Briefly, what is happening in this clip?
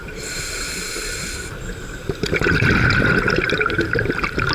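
Scuba diver breathing through a regulator underwater: each inhalation a hiss from the demand valve, each exhalation a loud burst of bubbles.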